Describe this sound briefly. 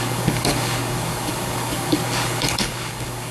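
Light, sharp taps of a small wooden-handled stubby rubber stamp being pressed down onto card stock, about eight to ten of them at irregular spacing, over a faint steady low hum.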